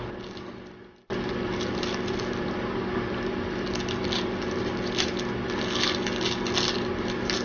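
A steady low hum with faint soft clicks and rustles scattered through it; the sound fades out and cuts back in abruptly about a second in.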